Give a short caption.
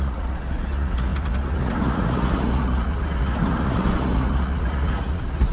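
Vehicle engine idling with a steady low rumble.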